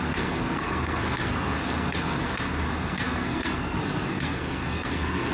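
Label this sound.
clicks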